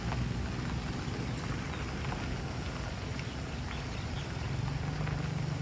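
Distant Alsthom diesel locomotive running as it approaches: a steady low engine hum that grows stronger about five seconds in, with faint scattered high ticks.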